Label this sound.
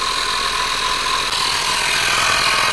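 tyre inflator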